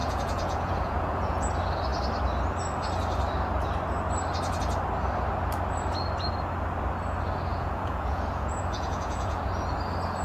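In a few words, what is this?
birds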